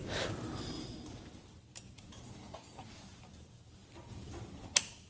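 A screwdriver working the shift shafts in a transmission's shift cover: faint ticks and scrapes of metal on metal, with one sharp metallic click about four and a half seconds in.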